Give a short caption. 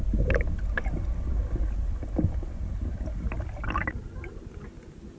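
Muffled underwater rumble and gurgling of river water around a submerged camera.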